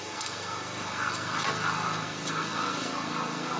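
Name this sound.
fan parts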